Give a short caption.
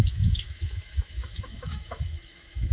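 Scattered knocks and clatter over water sounds.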